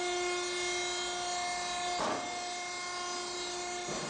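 Hydraulic power unit of a Birmingham VH series hydraulic box and pan folding machine running with a steady tone, with one sharp clunk about two seconds in.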